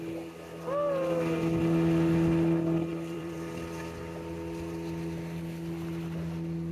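Speedboat engine running steadily at speed with a constant drone, and water and wind rush that swells louder from about a half to two and a half seconds in. A short rising-then-falling voice cry comes about half a second in.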